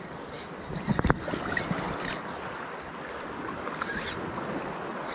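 Shallow seawater sloshing and lapping, with a few sharp clicks and knocks near the start and again about a second in, and short bursts of hiss near the end.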